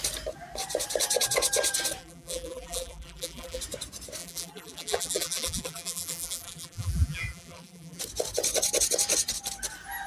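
A small toothbrush scrubbing the insole and inner lining of a canvas slip-on shoe with soapy water, in runs of quick back-and-forth strokes with short pauses between them. A dull knock partway through.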